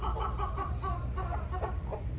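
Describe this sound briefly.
Caged birds calling.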